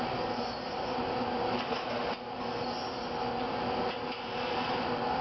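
Motoman SDA10 dual-arm assembly robot's drives running, a steady mechanical hum with a few steady whining tones and a brief dip about two seconds in.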